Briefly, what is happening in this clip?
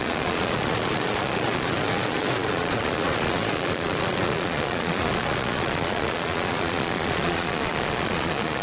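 Steady rushing noise of a conveyor tunnel car wash heard from inside the car: water spraying and spinning cloth wrap brushes working on the body.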